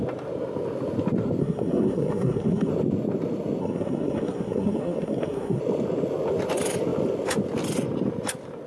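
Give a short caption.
1880s Kirkness stationary oil engine running with an uneven mechanical clatter.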